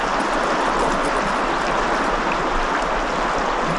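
Steady rush of a flowing river, an even hiss of water with no separate events.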